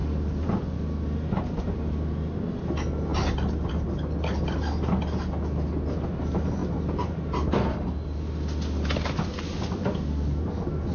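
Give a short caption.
Volvo excavator's diesel engine running steadily under hydraulic load.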